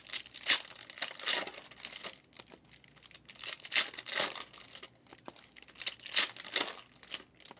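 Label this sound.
card pack wrapper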